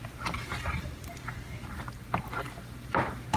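Wooden spoon stirring thick red chili sauce in a pan, with a few soft knocks against the pan and one sharper click about three seconds in.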